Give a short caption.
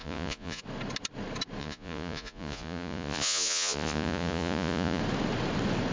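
Hammer tapping a steel punch to drive dowel pins into a cast-iron 4G63 engine block.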